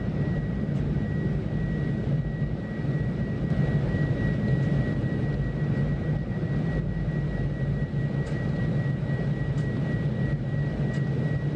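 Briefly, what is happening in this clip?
A steady low engine-like drone with a constant thin high-pitched whine over it, unbroken throughout.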